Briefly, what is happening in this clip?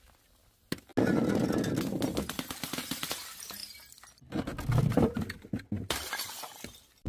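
A run of about ten separate smashes and crashes, each starting suddenly and trailing off in scattering debris and splatter: glass bottles and jars shattering, and soft, filled things bursting on hard paving.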